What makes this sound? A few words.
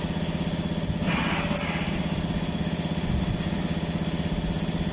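welding machine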